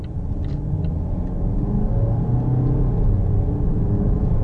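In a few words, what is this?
car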